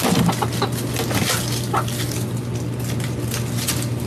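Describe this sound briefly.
Rhode Island Red hybrid and barred Plymouth Rock hens clucking softly while pecking at treats on dry leaf litter, with scattered sharp pecks and scratches.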